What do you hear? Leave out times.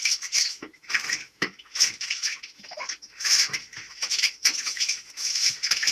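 Water splashed by hand while washing the face, in quick irregular splashes with short pauses between them.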